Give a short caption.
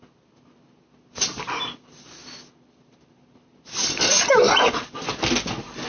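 German Shepherd vocalizing in play.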